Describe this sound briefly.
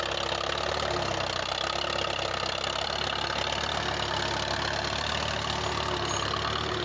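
Vintage Allis-Chalmers tractor engine running steadily at low speed while pulling a trailed plough.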